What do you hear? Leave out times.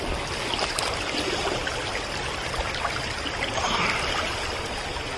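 Shallow river running over rocks through a shoal: a steady rush of water.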